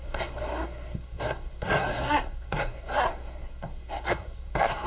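Metal putty knife scraping and spreading patching compound over a drywall patch: a run of short, irregular strokes, roughly two a second.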